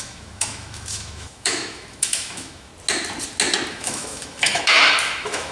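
Ratcheting torque wrench clicking in short runs as the steering-shaft U-joint bolts are tightened to 26 ft-lbs, with one louder sharp click about four and a half seconds in.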